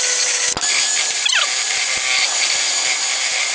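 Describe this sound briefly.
A drill spinning a wire brush against the steel eye of a Mercedes W123 lower control arm, scrubbing off rust and grime to clean the metal after the old bushings were pressed out. The scrubbing is steady.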